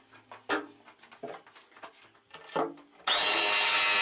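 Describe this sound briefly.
A cordless drill briefly bores a starter hole through the chipboard skin of a hollow honeycomb-core door.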